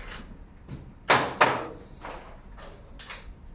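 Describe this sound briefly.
Scattered clicks, knocks and light rattles of hands working on the backs of LED video-wall cabinets and their cable connectors.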